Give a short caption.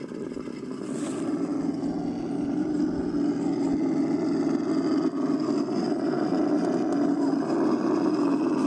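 Steady drone of an Axial SCX10 scale RC crawler's electric motor and gear drivetrain as it crawls over rock.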